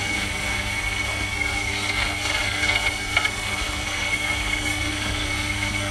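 Electric coffee grinder running steadily as it grinds coffee beans: a constant motor hum with a steady high whine.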